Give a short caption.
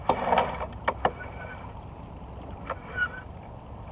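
Steady rush of water along a sailboat's hull under spinnaker, with about ten short high squeaks and a few louder rushing bursts.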